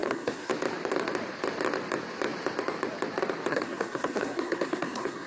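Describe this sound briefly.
Fireworks display: a dense, rapid run of bangs and crackling from bursting shells.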